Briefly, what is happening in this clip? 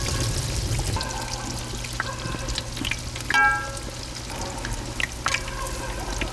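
Kkwabaegi (twisted dough sticks) deep-frying in hot oil in a cast-iron cauldron: a steady bubbling sizzle, with a low steady rumble underneath and a few short sharp clinks.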